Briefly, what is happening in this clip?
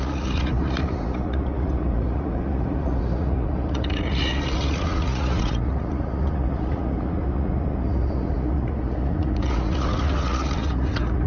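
A hooked blue catfish thrashing and splashing near the surface in three short bursts as it is reeled toward the bank on a spinning reel, over a steady low engine rumble from passing river ships.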